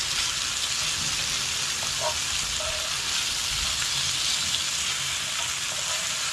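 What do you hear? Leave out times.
Stir-fry of ground chicken, eggplant and bell peppers sizzling steadily in an electric skillet while being stirred with a slotted spatula, which clicks against the pan a few times.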